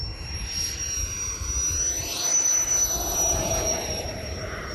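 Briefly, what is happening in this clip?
Jetman 160 turbine of a large RC jet whining in flight during a low pass.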